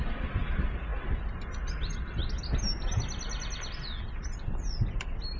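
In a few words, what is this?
bird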